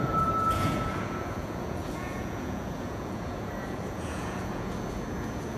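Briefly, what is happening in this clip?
Sapporo subway Namboku Line rubber-tyred train running.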